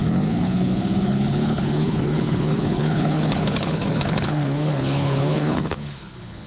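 Turbocharged VW Beetle drag car's engine revving hard and held at high revs, the pitch wavering, with a burst of sharp crackles about three seconds in. The engine sound cuts off abruptly about five and a half seconds in, leaving a faint high whistle that falls in pitch.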